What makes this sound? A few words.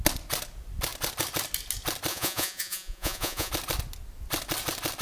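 airsoft gun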